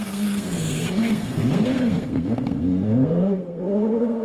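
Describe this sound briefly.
R5 rally cars' turbocharged four-cylinder engines revving hard on a gravel stage, the engine note climbing and dropping again and again through gear changes and braking. The sound cuts abruptly between several passes.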